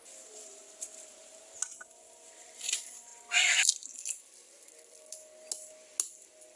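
Cassava roots being worked out of the soil by hand and cut from the stem with a machete: scattered sharp snaps and knocks, with one louder tearing rustle about three and a half seconds in.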